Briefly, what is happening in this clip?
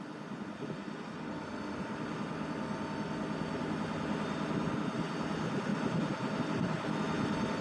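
Ford F550 bucket truck's engine running steadily while the Altec boom's hydraulics raise and extend the bucket.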